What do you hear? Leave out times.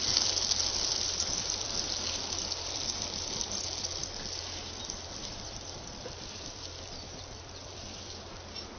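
Fish frying in hot oil in a pan: a loud, steady sizzle.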